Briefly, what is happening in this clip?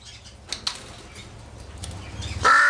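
A caged crow cawing.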